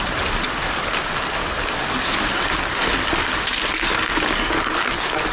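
Mountain bike rolling along a dirt bush track: steady tyre noise and a low rumble, with scattered clicks and rattles that come more often in the second half.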